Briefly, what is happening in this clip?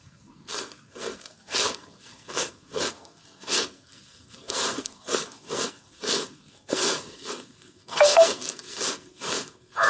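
Hands mixing a dry, flaky mixture with lumps of jaggery on an aluminium plate.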